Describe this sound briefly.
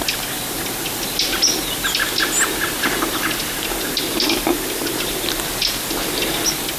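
Small birds chirping now and then, short high chirps scattered over a steady low background of outdoor ambience.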